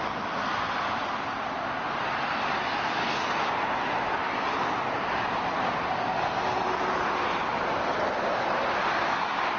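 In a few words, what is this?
traffic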